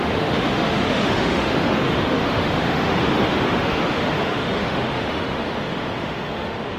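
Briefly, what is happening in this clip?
Ocean surf on a sandy beach: a steady rush of waves.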